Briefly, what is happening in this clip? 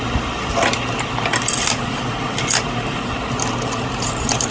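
Light metallic clicks and clinks from a metal hose clamp being handled and fitted around a corrugated plastic drain hose, scattered throughout, with a few louder clinks spread through.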